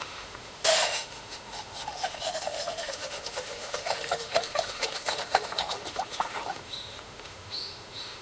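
Water being poured in a steady stream, starting about half a second in with a splash and running for about six seconds, its pitch falling gradually as it goes.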